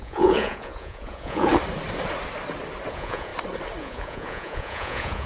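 River water splashing and churning as a leopard grapples a waterbuck, with two loud splashes about half a second and just under one and a half seconds in.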